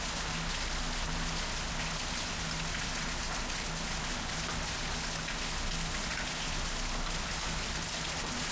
Heavy rain getting stronger under a roof
Recorded from a window of a farmhouse. You hear the heavy rain coming down in the garden, water dripping from the roof and the rain getting stronger. In the end there is a weird sound, maybe an airplane.
Recorded in Gasel, Switzerland.
raining, field-recording, drops, raindrops, atmosphere, dripping, ambiance, storm, ambient, soundscape, nature